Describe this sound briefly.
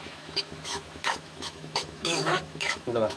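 Sliced onions and green chillies sizzling in sauce in a black kadai, stirred with a steel spoon.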